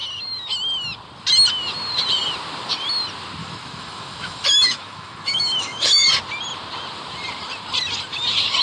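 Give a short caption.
A flock of seagulls calling: many short squawks overlapping one another, with busier clusters of calls several times over.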